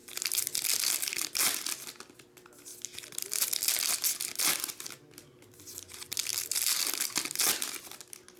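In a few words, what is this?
card pack wrapper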